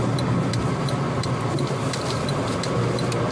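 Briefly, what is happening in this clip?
Car cabin noise while driving.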